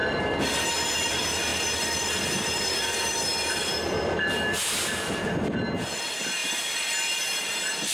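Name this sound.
locomotive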